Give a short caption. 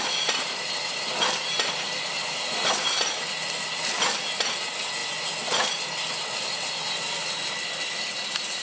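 Paper-cutting and stacking machine running with a steady whir from its round-belt conveyor.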